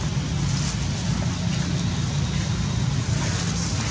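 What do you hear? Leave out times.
Steady low rumble of outdoor background noise, with no clear individual events.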